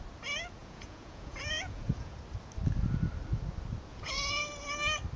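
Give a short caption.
Domestic cat chattering and chirping in repeated short bursts of bleating, wavering calls, the excited chittering a cat makes while watching birds it cannot reach.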